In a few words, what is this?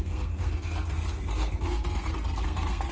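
car engine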